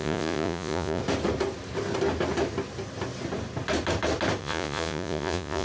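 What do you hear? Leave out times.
Diced peppers tipped by hand into a frying pan of chicken and onion over high heat, with a low frying sizzle, the pieces landing with irregular knocks.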